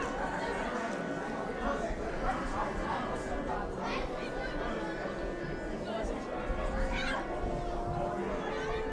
ulrichsberg, esv-halle - pausen-atmo »personen der handlung - ein fest«, peter ablinger: »landschaftsoper ulrichsberg«, VII. akt